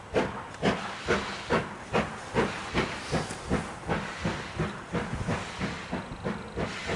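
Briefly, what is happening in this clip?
LMS Stanier 8F 2-8-0 steam locomotive working hard on approach, its exhaust beats growing louder and quicker.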